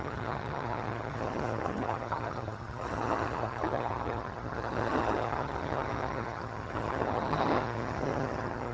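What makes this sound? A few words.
wading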